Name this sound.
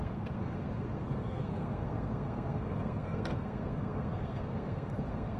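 bolt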